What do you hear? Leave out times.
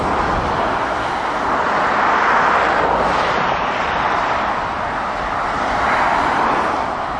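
Passing road traffic.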